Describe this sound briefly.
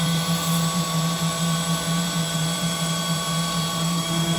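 Syil X7 CNC milling machine cutting aluminium under flood coolant. The spindle and cutter make a steady machining whine over a low hum that pulses as the cutter works through the plate.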